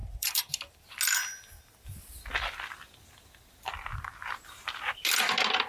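A handful of short metallic clinks and taps from a steel gate latch being fitted to a wooden gate post, spaced about a second apart over a low rumble.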